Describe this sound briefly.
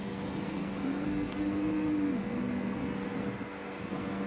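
Steady city background noise: a machinery drone holding a few fixed pitches over distant traffic.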